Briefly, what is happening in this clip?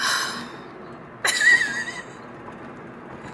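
A woman's breathy laughter in two short bursts.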